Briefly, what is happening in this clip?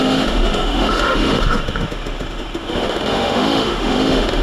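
KTM XC-W 300 TPI two-stroke dirt-bike engine revving up and down over and over on a steep trail climb, with clatter and scraping.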